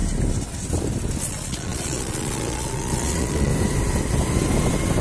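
Small motorcycle engine running while riding, with wind rumbling on the microphone; a faint whine climbs slowly in pitch over the second half as it speeds up.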